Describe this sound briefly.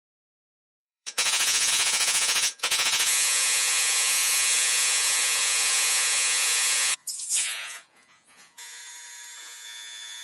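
Automatic chain-making machine running, a loud, rapid mechanical clatter that cuts abruptly between sections.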